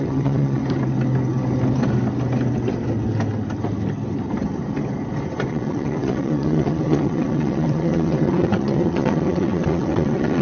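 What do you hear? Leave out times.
A 7½-inch-gauge ride-on locomotive's engine running as the train pulls away and rolls along the track.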